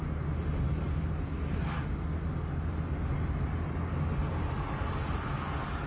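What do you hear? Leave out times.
Car driving at road speed heard from inside.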